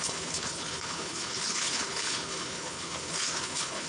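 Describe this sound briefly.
A kitchen knife cutting lettuce on a cutting board: about half a dozen short, separate cuts spread out over a steady background hiss.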